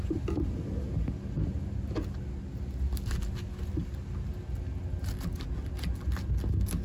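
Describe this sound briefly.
Small knife cutting a head of cauliflower into florets on a plastic cutting board: irregular crunches and snaps as stems are cut and florets pulled apart, with taps of the blade on the board, over a steady low hum.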